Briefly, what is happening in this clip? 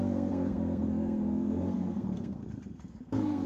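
Engine of a homemade Lamborghini-replica car running as it drives, its pitch rising and falling again and again with the throttle.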